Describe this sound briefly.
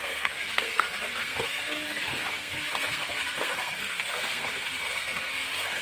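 Silicone spatula scraping, pressing and smearing a damp carp bait paste against a plastic tray, giving irregular soft clicks and scrapes over a steady background hiss.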